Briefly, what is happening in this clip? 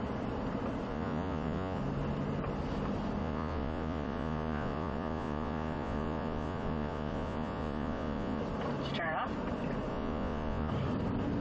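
Ford Raptor pickup crawling down a gravel trail at a walking pace, heard from inside the cab: steady low engine and tyre noise with a faint hum that comes and goes. There are a few sharp clicks or knocks from the truck rolling over the rough ground.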